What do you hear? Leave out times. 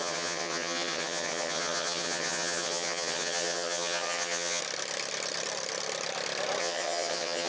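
Ryan STA's Menasco inverted four-cylinder engine and propeller running steadily at taxi power as the aircraft rolls past close by.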